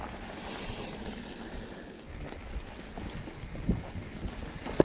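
Mountain bike rolling over a dirt trail, tyre noise and wind on the camera microphone, with a light clatter from the bike and a sharp clack about five seconds in.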